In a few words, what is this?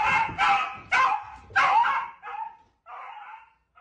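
dog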